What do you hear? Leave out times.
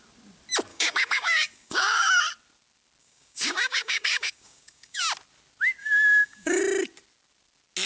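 A person whistling short, high, steady notes and making quick clicking and smacking noises between them, calling a puppy's attention.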